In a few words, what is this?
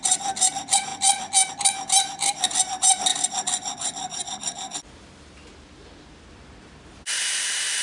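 file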